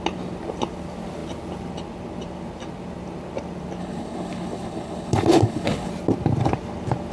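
A few faint clicks, then a bit over five seconds in a run of loud clatter and scraping: a utensil knocking and scraping against the plastic tub of goulash being eaten from.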